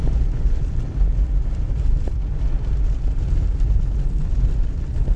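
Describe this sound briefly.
Car cabin noise while driving on a snow-packed highway: a steady low rumble of tyres and engine.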